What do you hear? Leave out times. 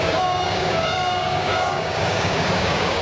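A diesel-hauled passenger train passing close by.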